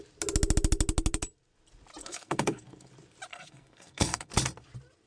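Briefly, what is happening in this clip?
Tool work on a trailer's door frame.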